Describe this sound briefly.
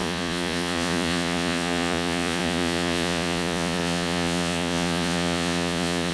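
Craftsman 5/22 snowblower engine cold-started on its freshly cleaned and rebuilt carburetor.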